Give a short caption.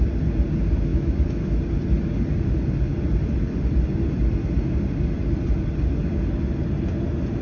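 Cabin noise of a Boeing 737-800 taxiing, its CFM56-7B engines at idle: a steady low rumble with a faint hum.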